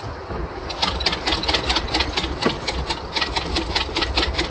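Rapid, uneven metallic clicking and rattling from a hydraulic engine hoist lifting an outboard power head off its midsection, starting about a second in, over a low rumble.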